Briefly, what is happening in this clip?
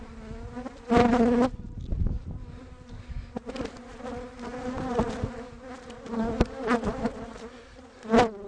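A swarm of defensive Africanized honey bees buzzing loudly right at the microphone as they cover the camera. The buzz swells and fades and wavers in pitch, with scattered knocks, typical of bees hitting the camera in an attack pursuit.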